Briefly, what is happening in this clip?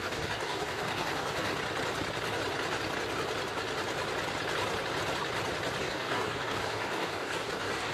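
BMW V12 aircraft engine of the Brutus race car running at idle through short open exhaust stubs that spit flames: a loud, steady, rough rumble.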